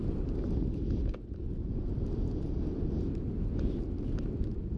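Wind buffeting the microphone of a helmet-mounted camera as a snowboarder rides downhill: a loud, steady low rumble with scattered faint ticks. It dips briefly about one and a half seconds in.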